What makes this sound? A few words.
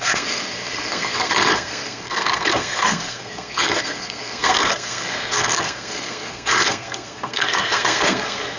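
carving gouge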